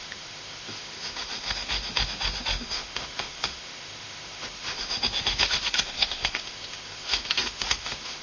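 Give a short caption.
Kitchen knife skimming the rib bones off a largemouth bass fillet.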